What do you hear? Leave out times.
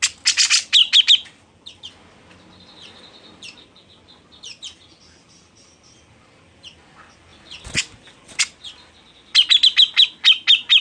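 Captive grey-cheeked bulbul (cucak jenggot) singing.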